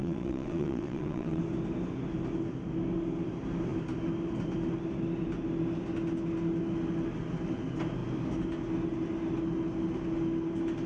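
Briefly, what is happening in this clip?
ATR 220 diesel multiple unit running along the line, heard from the driver's cab, with a steady engine and transmission hum and rail noise.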